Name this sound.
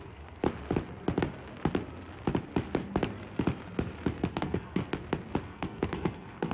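fireworks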